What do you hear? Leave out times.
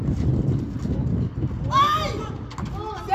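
Outdoor pickup basketball: a run of low thuds and knocks from the ball and players' feet on the asphalt, with players shouting now and then.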